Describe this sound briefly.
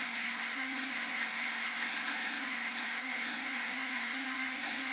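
Countertop blender blending raspberries, blueberries and chia seeds into jam.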